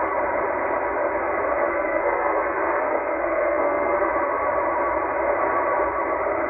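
Steady static hiss from a Tecsun H-501X shortwave receiver in upper-sideband mode, tuned to an idle utility frequency with no signal present. The noise fills the narrow sideband passband, with a few faint steady tones in it.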